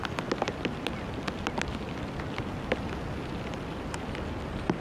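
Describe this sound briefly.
Hand auger boring into a log: the spiral bit crunches through the wood with irregular sharp clicks and cracks over a steady background hiss.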